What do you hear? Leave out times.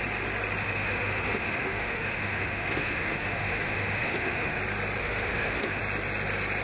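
Automatic bottle-cap assembly machine running: a steady mechanical whir over a constant hum.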